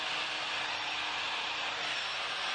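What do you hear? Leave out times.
1800 W Dyson-style hair dryer blowing steadily into the hair, a loud, even rush of air.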